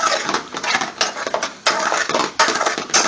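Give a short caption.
A metal ladle scraping and clinking against a metal pan as chicken tikka pieces are stirred into a thick masala sauce.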